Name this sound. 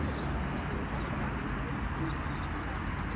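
ambient noise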